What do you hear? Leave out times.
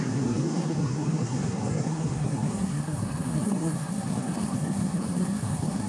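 Steady jet airliner cabin noise during descent on approach: a deep, even rush of engine and airflow noise, with a faint high engine whine above it that shifts in pitch a couple of times.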